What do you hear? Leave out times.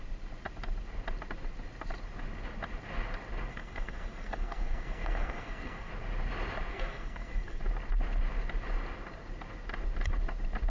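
Mountain bike riding downhill over grass and a rough dirt trail: steady tyre and wind noise with frequent rattles and knocks from the bike as it goes over bumps, a few sharper knocks standing out.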